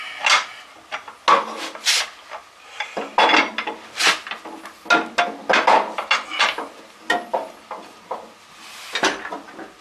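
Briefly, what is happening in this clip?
Steel implement linkage parts clanking and clinking as a long rod is worked into its bracket by hand, in many irregular knocks.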